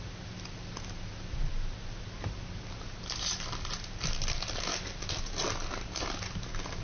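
Trading card pack wrapper crinkling and tearing open, a run of faint scratchy rustles starting about three seconds in.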